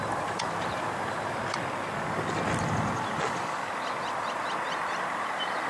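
Hot air balloon's propane burner firing overhead, a steady rushing noise. Two sharp clicks come in the first two seconds and faint bird chirps midway.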